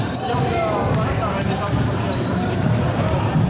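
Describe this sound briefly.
A basketball being dribbled and bounced on a wooden gym floor, with indistinct voices of players and onlookers echoing in a large sports hall.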